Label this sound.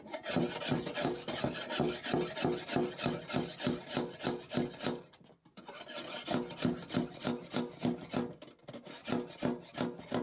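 scraping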